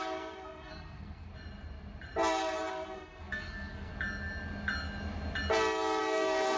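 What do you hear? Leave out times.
Diesel locomotive multi-chime air horns sounding a series of long blasts with a couple of short ones. Between the blasts comes the rumble and wheel clatter of passing trains.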